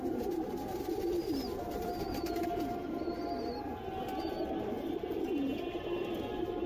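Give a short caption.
Many domestic pigeons cooing at once, a continuous low burbling chorus.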